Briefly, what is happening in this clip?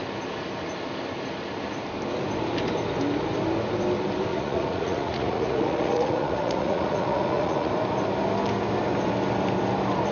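Cabin sound of a 2017 MCI J4500 coach pulling away from a stop.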